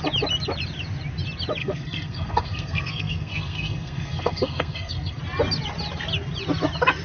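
A flock of budgerigars chattering in many short, high chirps while feeding, with hens clucking among them, over a steady low hum.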